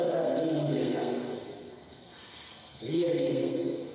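Several voices reciting together in rhythm, a class speaking in unison, in two stretches: the first second and a half and again near the end.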